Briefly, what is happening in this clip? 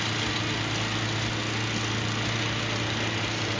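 Two commercial stand-on lawn mowers, a Wright ZK and a Ferris Z3X, running at top speed with their blades cutting field grass: a steady engine drone with a strong low hum that holds throughout.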